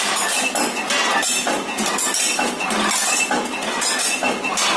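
Multihead weigher counting out candies one piece at a time: pieces of candy clatter and clink through the machine's pans and hoppers in a dense, irregular run of sharp clicks.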